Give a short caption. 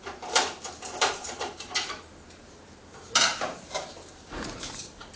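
Irregular metallic clinks, taps and knocks of hand tools and the band saw's metal parts being handled while its blade tracking is adjusted.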